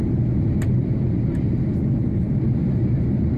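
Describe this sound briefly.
Steady airliner cabin noise on approach to landing: an unbroken low rumble of the engines and rushing air.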